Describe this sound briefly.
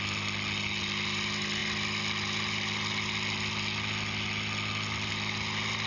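The U-77 Miss Wahoo unlimited hydroplane's engine runs loud and steady at speed, with the rush of spray and wind over the open cockpit.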